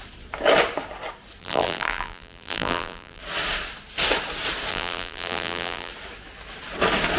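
A thin plastic bag rustling and crinkling in repeated short bursts, about one a second, as it is handled.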